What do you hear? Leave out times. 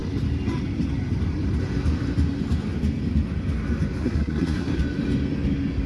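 Freight cars of a CSX mixed manifest train rolling past: a steady rumble of steel wheels on the rails, with a running clatter of clicks and knocks from the passing wheels and cars.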